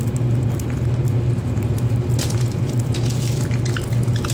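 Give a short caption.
Budgerigars pecking and husking seed in terracotta dishes.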